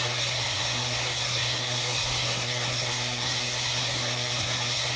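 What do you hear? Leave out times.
Propeller airplane's engine droning steadily in cruise flight: a strong, even low hum with a rush of air over it, heard from outside the cabin on the wing.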